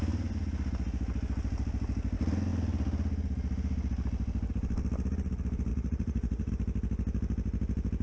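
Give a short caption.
Adventure motorcycle engine running steadily at low speed on a gravel dirt track, with clattering from the rough surface.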